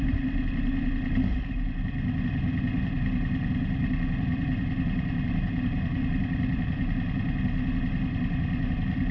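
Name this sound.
motorcycle engine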